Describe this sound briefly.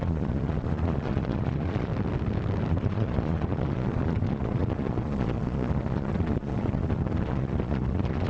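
DJI Phantom 2 quadcopter's motors and propellers buzzing steadily, heard through the on-board GoPro, with wind rushing over its microphone.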